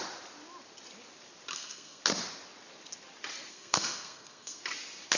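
Arrows from Japanese longbows striking a paper target, four sharp hits about one and a half to two seconds apart, each with a fainter click shortly before it.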